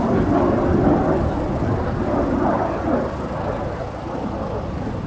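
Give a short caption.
Jet noise of BAE Hawk jet trainers flying past in formation.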